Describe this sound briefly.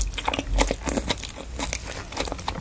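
Close-miked chewing of a mouthful of fresh leafy salad greens dressed with cream sauce: crisp, crunchy leaf snaps with wet mouth sounds.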